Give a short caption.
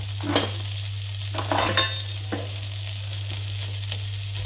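Butter and a little oil sizzling in a nonstick frying pan, with a steady low hum under it and scattered clicks and knocks as the pan is tilted and moved on the ceramic hob.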